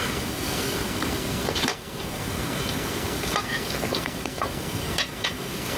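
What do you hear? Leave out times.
Metal serving utensils clinking and scraping in a pan of pasta, with scattered sharp clicks over a steady background hiss.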